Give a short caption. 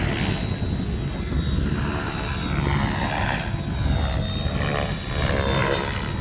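Radio-controlled model helicopter flying aerobatic set maneuvers. Its rotor and drive make a continuous sound whose pitch sweeps up and down again and again, and the loudness swells and fades.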